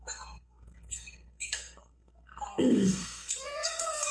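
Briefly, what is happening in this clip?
Metal spoon clinking and scraping in a glass bowl, with eating sounds.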